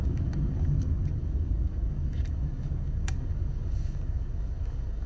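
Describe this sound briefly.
Road noise heard from inside a moving car.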